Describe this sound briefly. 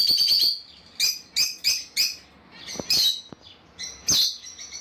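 Lovebirds chirping: quick, shrill, high-pitched calls from several birds in dense, overlapping runs.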